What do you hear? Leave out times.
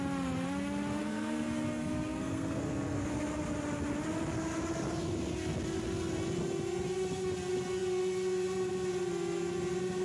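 Quadcopter's electric motors and propellers, heard close up from the phone slung beneath the drone, starting suddenly and spinning up with a wavering, rising hum as they strain under the heavy phone payload.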